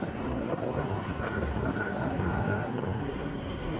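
Electric skateboard riding at speed: steady rumble of urethane-sleeved wheels rolling on asphalt and wind on the microphone, with a thin whine from the brushless hub motors that rises slightly, then fades.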